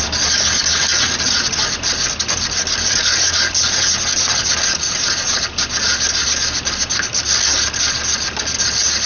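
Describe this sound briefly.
A stirring stick scraping round a mixing cup as two-part resin is mixed continuously: a steady scratchy rubbing dotted with many small irregular ticks.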